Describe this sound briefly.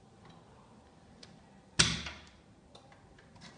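Manual impulse heat sealer with cutting blade being worked.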